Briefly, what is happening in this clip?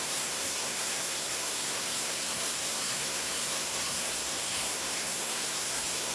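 Waterfall pouring over a rock ledge into a pool: a steady, even rush of water.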